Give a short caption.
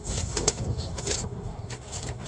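Paper rustling in a few short bursts as sheets are handled and leafed through.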